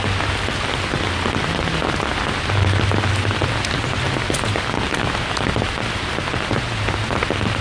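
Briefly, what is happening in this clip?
Steady rain pattering on an umbrella held overhead, a dense patter of individual drops striking the canopy.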